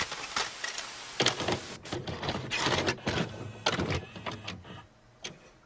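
Irregular mechanical clicking and whirring over a steady hiss. Near the end a cat meows, its call rising in pitch.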